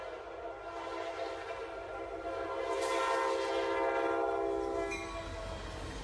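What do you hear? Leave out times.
Norfolk Southern freight train led by an EMD SD70: the locomotive's air horn sounds two long blasts.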